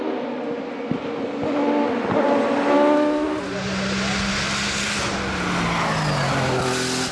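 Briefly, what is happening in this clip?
Race car engines at full throttle on a hillclimb course, the engine note climbing through the revs and dropping sharply several times as gears change.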